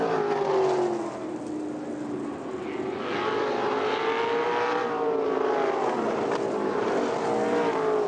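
Winged dirt-track sprint cars' V8 engines running hard around the oval, several overlapping, their pitch climbing and dropping in waves every few seconds as the cars go on and off the throttle through the turns.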